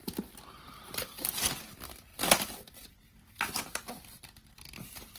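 Hands handling a plastic Premier Ball deck holder and its cardboard packaging while trying to work out how it opens: scattered clicks, rubs and rustles, the loudest a sharp click about two seconds in.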